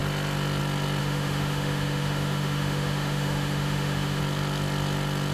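Small generic Chinese 650–850 W two-stroke petrol generator running steadily at full throttle, working hard under a 600-watt heater load at about 95% of its capacity. The engine note holds even throughout.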